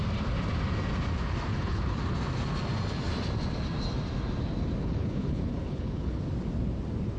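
Jet airliner engines heard as a loud, steady rush with a faint falling whine about two and a half to three and a half seconds in.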